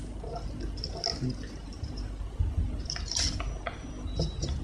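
Soldering iron tip working along the pins of a small surface-mount shift-register chip on a circuit board: a few faint, scattered clicks and light crackles, the loudest a little past the middle.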